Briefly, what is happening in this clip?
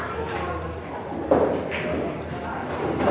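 Pool balls clicking: a cue tip striking the cue ball and balls knocking together.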